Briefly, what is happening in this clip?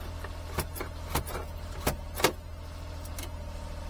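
Small turbocharged 660cc kei-van engine idling with a steady low hum, while dashboard switches click as they are pressed and turned.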